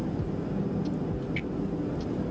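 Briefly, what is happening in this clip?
Airliner cabin noise in flight: the steady drone of the jet engines and rushing air, heard inside the cabin.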